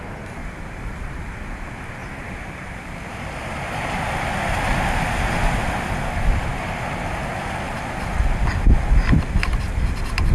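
Wind buffeting an outdoor microphone: a low rumble that swells about three and a half seconds in, then a run of heavy low thumps in the last three seconds.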